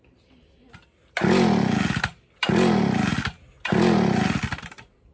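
Homelite 360 two-stroke chainsaw being pull-started three times in quick succession, the engine sputtering briefly with each pull and not keeping running. The engine is flooded.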